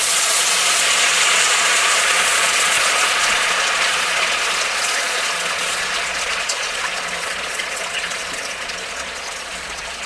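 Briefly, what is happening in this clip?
Browned minced meat in a hot pan sizzling loudly as brown liquid poured off a bowl of soaked mushrooms hits it.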